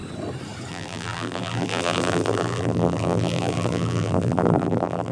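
Steady diesel engine drone of a JCB 3DX backhoe loader travelling along a road, with tyre and wind noise; it grows louder about one and a half seconds in.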